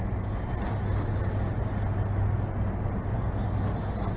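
Spinning reel being cranked as a hooked catfish is played on the line, under a steady low hum. Short high squeaks come about a second in and again near the end.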